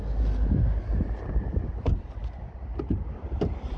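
Knocks and a thump from handling a car's doors and trim while moving from the rear seat to the open front door, the loudest knock about two seconds in, over a low rumble of movement.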